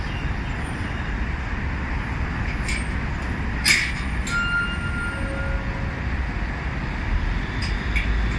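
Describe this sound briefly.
Small Pomeranians yapping in a few short, sharp barks.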